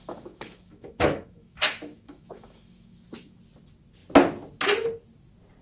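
A string of separate knocks and thuds from a person moving about a room and handling things, with the loudest knocks about four seconds in and again just before the end.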